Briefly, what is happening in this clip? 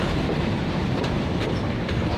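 Steam locomotive departing.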